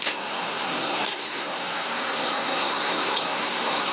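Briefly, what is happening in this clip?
Giraud case annealer running.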